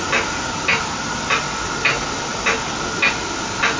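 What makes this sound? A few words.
clock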